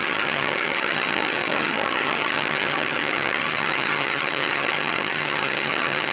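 Building plant-room machinery running: a loud, steady rushing roar with a thin high whine over it.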